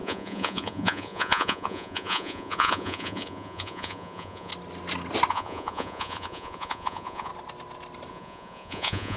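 Irregular small plastic and metal clicks and taps of hands taking apart and wiring a 220-volt plug, with a screwdriver working its terminal screws.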